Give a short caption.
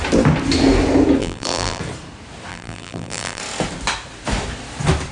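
White bifold closet door being handled and pulled open, giving a series of knocks and clicks.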